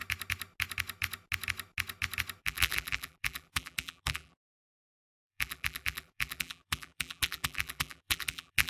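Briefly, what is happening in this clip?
Rapid typing on a computer keyboard, a fast, steady run of keystrokes.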